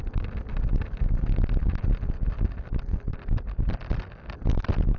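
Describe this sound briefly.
Wind buffeting the microphone of a camera riding along a paved path, in irregular gusts over a steady rolling rumble.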